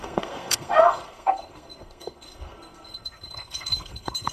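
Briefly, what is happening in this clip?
Beagle hound giving a few short yelping calls.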